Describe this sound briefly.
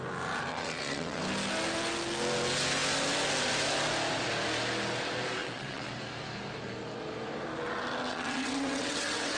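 Vintage Trans-Am race cars' V8 engines as the cars pass in several loud waves. The engine notes fall and rise in pitch as each car goes by.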